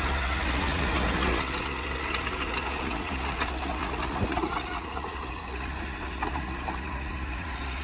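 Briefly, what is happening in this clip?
Heavy diesel earthmoving machinery running steadily: a bulldozer and dump trucks at work. The low engine note shifts a few times.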